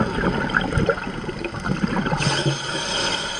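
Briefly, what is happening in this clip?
A scuba diver breathing through a regulator underwater.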